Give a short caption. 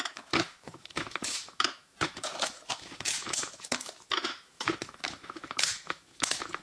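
Plastic snap-lock lids being pressed and clipped onto glass food-storage containers, a soft, irregular run of short clicks and crackles, with the lidded containers knocking lightly as they are set down and stacked.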